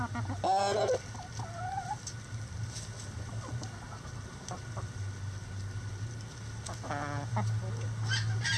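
Chickens clucking, with one loud call about half a second in, a shorter sliding call just after it, and a few more calls near the end. A steady low hum runs underneath.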